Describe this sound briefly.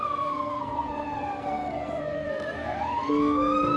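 Fire engine siren wailing.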